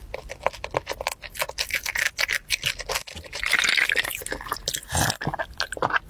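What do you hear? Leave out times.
Close-miked eating sounds of saucy glazed chicken being chewed: many rapid wet clicks and smacks of mouth and sauce, getting denser and breathier a little past the two-thirds mark.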